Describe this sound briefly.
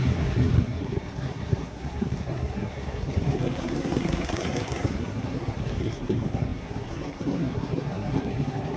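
City street traffic: engines of passing vehicles running.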